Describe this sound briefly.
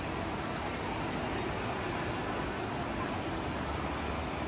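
Steady city street noise with a low rumble of vehicle traffic.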